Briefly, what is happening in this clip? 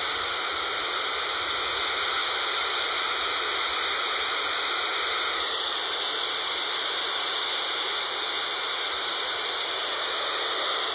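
An unidentified data signal on 29.800 MHz FM, heard as a steady, unbroken hiss through a handheld scanner's speaker. It is a VHF low-band skip signal that is taken for a paging system or data link.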